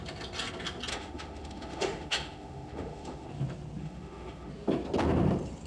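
Small clicks and taps of a picture frame being handled on a shelf, then a door shutting with a loud thud about four and a half seconds in.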